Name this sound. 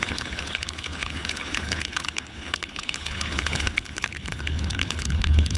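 helicopter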